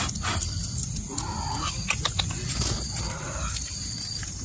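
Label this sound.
handling rustle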